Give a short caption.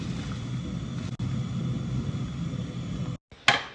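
Pressure cooker venting steam.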